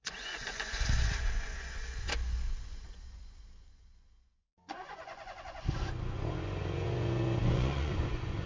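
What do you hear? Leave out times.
Three car engines starting one after another.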